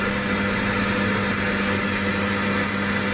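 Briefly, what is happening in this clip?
Car engine and tyre noise heard from inside the cabin while driving along a road: a steady low engine drone with road rumble.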